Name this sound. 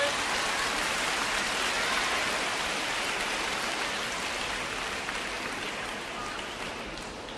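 applause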